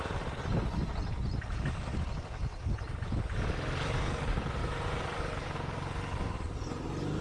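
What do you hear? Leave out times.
Royal Enfield Classic 350's single-cylinder engine running as the bike is ridden slowly through deep mud ruts, its revs rising and falling, with a few knocks.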